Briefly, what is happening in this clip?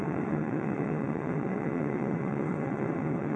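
Steady cabin noise inside a Boeing 777-200 on descent: the drone of the twin-jet's engines mixed with airflow rushing past the fuselage, with a low, even hum underneath.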